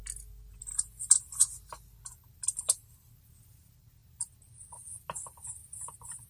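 Light clicks and taps of small metal parts and a hex driver being handled and turned while a short screw is driven into a standoff on a carbon-fibre quadcopter frame. The clicks are scattered at first and come faster in the last few seconds.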